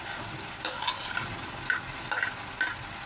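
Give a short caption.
Chopped green capsicum being scraped off a plate with a metal spoon into a pan of tomato masala.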